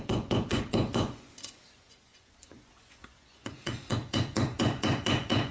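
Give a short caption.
Small hammer tapping a small steel part held on a nut against a steel anvil block: a few scattered clicks and knocks.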